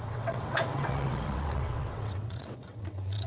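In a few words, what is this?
hand tools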